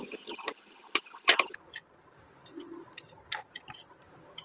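Scattered small clicks and taps of plastic parts and wires being handled as the circuit board and buttons are fitted back into a Bluetooth speaker's opened plastic housing. The loudest clicks come about one and a half seconds in.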